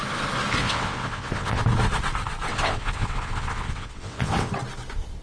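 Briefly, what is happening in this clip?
Wet concrete sliding and slopping out of a tipped plastic bucket.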